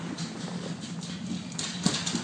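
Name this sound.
dog claws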